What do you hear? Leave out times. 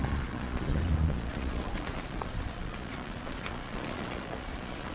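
Pram being pushed over a paved path, its wheels rumbling low and steadily, with many short high-pitched squeaks scattered throughout.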